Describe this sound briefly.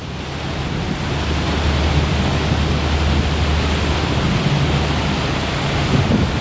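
Wind buffeting the microphone in gusts, over the rushing white water of a large motor yacht's wake.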